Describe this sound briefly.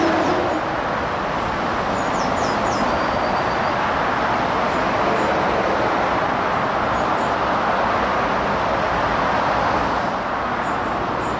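Road traffic noise from lorries and cars passing on a dual carriageway.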